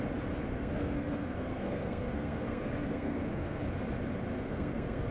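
Subway train in motion, heard from inside the car: a steady rumble of wheels on the elevated track, with a faint steady hum.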